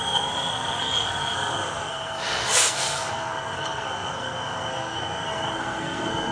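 DART electric commuter train running past, with a steady whine and rail noise. A short burst of hiss comes about two and a half seconds in.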